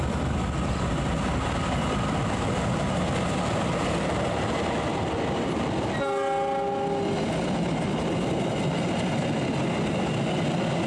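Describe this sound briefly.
The Argo Wilis passenger train, led by a diesel-electric locomotive, passing close by: a loud, steady rumble of engine and wheels on the rails.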